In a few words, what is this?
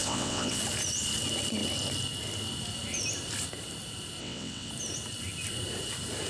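digging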